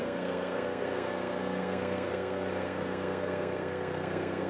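Kawasaki Mule utility vehicle's engine running steadily as it drives along, a constant drone heard from on board.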